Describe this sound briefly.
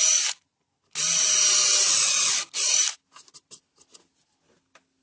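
Drill boring and countersinking holes into pine timber at a frame corner.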